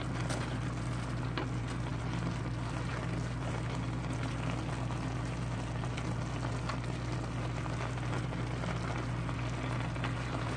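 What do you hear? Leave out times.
Pan of vegetables, pork and rice noodles bubbling and hissing on the heat, with scattered light clicks of plastic tongs against the nonstick pan as the noodles are tossed, over a steady low hum.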